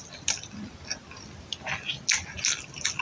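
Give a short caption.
Close-miked chewing and wet mouth sounds of rice and aloo posto being eaten by hand, with many short clicks and smacks.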